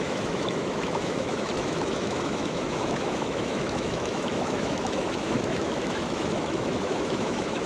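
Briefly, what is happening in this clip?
Shallow rocky river rushing over stones in riffles.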